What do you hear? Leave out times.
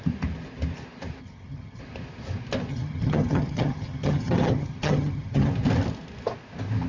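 Hands pressing and patting a raisin bread dough flat on a baking tray.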